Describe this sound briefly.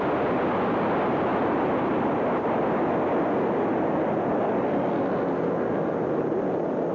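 Steady rush of road and wind noise from a car driving fast on a highway, with a faint engine note underneath.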